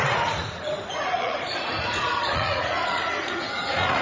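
A basketball bouncing a few times on a hardwood gym floor, with voices from the crowd and players echoing in the hall.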